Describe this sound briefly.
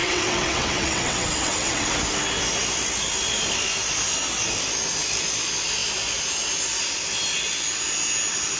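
Benchtop table saw running and ripping a reclaimed pine board.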